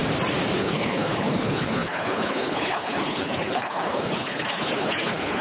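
Loud, steady din of sawmill lumber-handling machinery, with a few knocks of hardwood boards striking one another and the steel conveyor.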